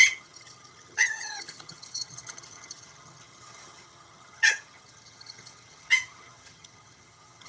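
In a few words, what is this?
cat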